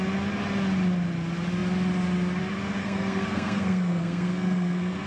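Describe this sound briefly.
John Deere 9900 self-propelled forage harvester, with its 956 hp engine and cutterhead running under load while chopping hay: a loud, steady drone with a humming tone that wavers slightly in pitch.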